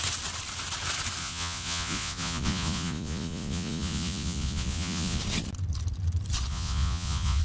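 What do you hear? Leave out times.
Disposable plastic gloves crinkling and a bamboo mat rustling as gimbap is rolled by hand.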